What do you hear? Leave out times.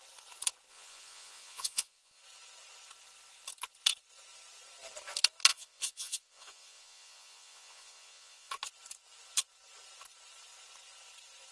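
Scattered light clicks and small rattles of hands handling wires, tools and a carbon-fibre drone frame on a wooden desk, over a faint steady hiss.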